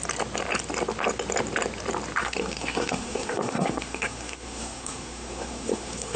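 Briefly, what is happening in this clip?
Close-miked chewing of soft, chewy cinnamon-flavoured chigiri mochi coated in kinako: a steady run of wet, sticky mouth clicks and squelches.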